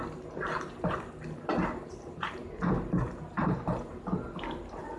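Spoon or spatula stirring thick lauki halwa in a nonstick pan, scraping and knocking against the pan roughly twice a second.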